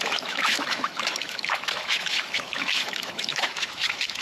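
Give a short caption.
Water sloshing and splashing as a sluice mat is scrubbed and rinsed out in a plastic gold pan held in a tub of muddy water: many short, irregular splashes, washing the caught concentrate into the pan.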